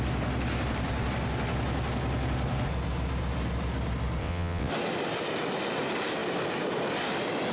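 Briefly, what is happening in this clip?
A boat's engine running with a steady low hum under the rush of water along the hull.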